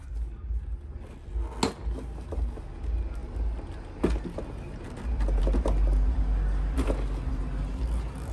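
Plastic interior door panel of a Chevy Silverado being pushed up and pulled against its fastenings, giving a few sharp plastic clicks and knocks, the loudest about one and a half seconds in, over a low steady rumble. The panel does not come free because two hidden screws still hold it.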